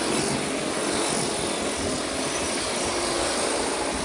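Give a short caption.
Low, steady engine hum of a stopped vehicle idling in traffic, with road noise from passing cars.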